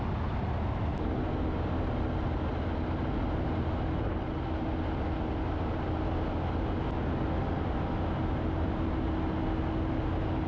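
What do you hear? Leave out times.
Kenworth cabover truck's Cummins diesel engine running steadily under load up a mountain range, heard from outside the cab window with heavy wind and road noise over a steady engine drone.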